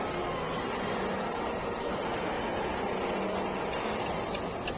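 Small electric motors and gearboxes of several RC crawler trucks whining steadily as they drive slowly over the forest floor.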